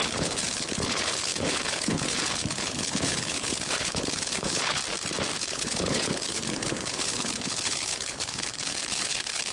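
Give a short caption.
A 1.4G consumer fountain firework (UN0336) burning: a continuous spray of sparks with dense crackling throughout.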